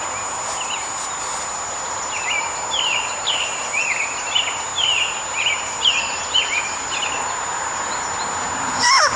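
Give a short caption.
A bird chirps repeatedly in short notes.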